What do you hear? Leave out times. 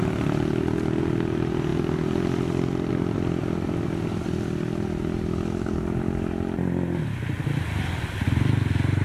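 Dirt bike engine running hard, its pitch stepping up and down, as the bike is ridden through shallow river water with spray splashing from the wheels.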